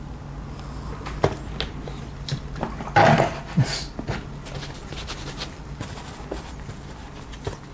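Small knocks and clicks of painting tools being handled over a low room hum, with a brief louder scraping rustle about three seconds in.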